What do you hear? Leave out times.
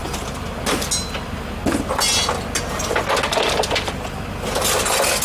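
Irregular knocks and glassy clinks of crash debris being moved, over the steady low hum of an idling engine.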